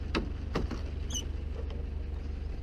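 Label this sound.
tractor engine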